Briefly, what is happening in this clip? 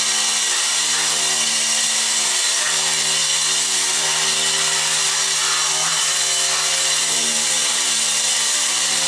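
Electric walk-behind floor scraper running, its front blade stripping stuck rubber carpet backing off a concrete floor: a steady buzzing hum over a wide scraping hiss.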